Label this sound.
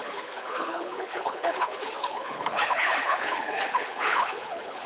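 chicken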